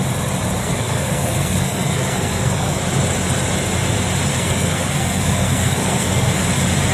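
Kubota DC93 Plus combine harvester running steadily under load as it cuts and threshes ripe rice, its engine giving a constant deep drone.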